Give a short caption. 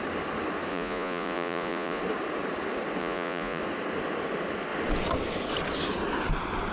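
Steady rush of moving water.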